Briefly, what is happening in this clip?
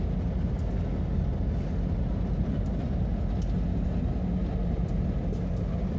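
Diesel locomotives running as they roll slowly past: a loud, steady engine drone with a low hum.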